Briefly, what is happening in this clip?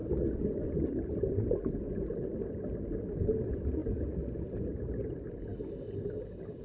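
Scuba regulator breathing heard underwater: a steady low rumble of exhaust bubbles.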